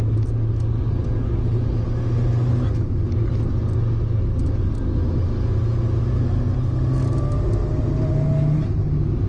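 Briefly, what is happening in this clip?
A car's engine heard from inside the cabin while it is driven on a race track, held at high revs and changing speed through the lap.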